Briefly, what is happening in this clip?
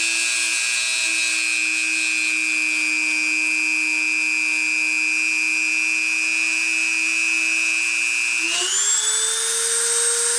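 Dremel rotary tool spindle running at about 30,000 RPM, a steady whine while it pushes a spinning copper wire against a ceramic plate in friction surfacing.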